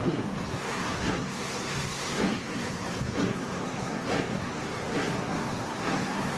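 LMS Jubilee class three-cylinder steam locomotive 45699 Galatea pulling a train slowly through a station. Its exhaust beats come roughly once a second over the steady noise of the moving train.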